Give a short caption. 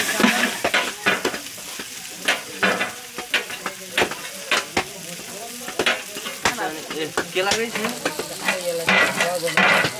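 A metal spoon stirring and scraping in a large metal pot of buffalo curry on the fire, with irregular clinks and knocks of metal on metal over a sizzle from the pot. A knife chops green chillies on a flat metal pan lid.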